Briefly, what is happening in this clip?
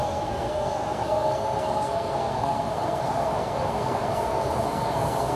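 Kawasaki C151 metro train running at speed, heard from inside the car: a steady rumble of wheels on rail, with a whine that holds around the same pitch throughout.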